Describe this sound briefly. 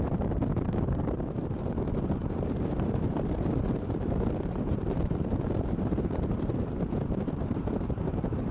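Wind buffeting the camera microphone: a steady, low rumbling noise with no break.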